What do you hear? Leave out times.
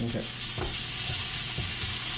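A metal spoon scraping and tapping inside a small wire-mesh strainer as flour is sifted into a saucepan of milk for white sauce, with a few sharp ticks.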